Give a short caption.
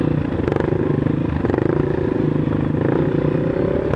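Honda CRF 230 trail bike's single-cylinder four-stroke engine running at low, uneven revs while riding slowly over rough grass, heard from on the bike. Occasional short clicks and knocks from the bike jolting over the ground.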